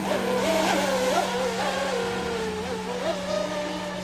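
Fast electric RC catamaran racing boat running flat out: the whine of its electric motor and propeller, wobbling in pitch as the hull skips over the water, then steadying and dropping slightly, over a hiss of spray.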